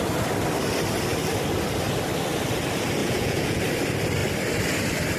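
Sea surf washing and breaking against a rocky shore, a steady rushing noise, with wind buffeting the microphone in a ragged low rumble.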